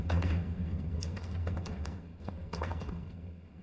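Computer keyboard typing: a string of faint, irregular key clicks that stops about three and a half seconds in.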